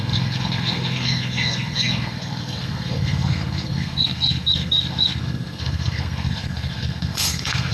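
A single sharp gunshot about three-quarters of the way through, with a fainter second crack a moment after it. Before it, small birds chirp: a few high notes about one and a half seconds in and a quick run of five near the middle, over a low steady hum.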